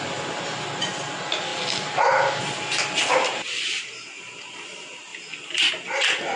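A dog barks faintly twice in the distance. A gas stove burner is then lit with a lighter, giving two short hissing bursts as the gas catches.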